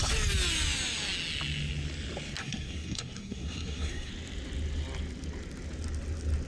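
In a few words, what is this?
fishing reel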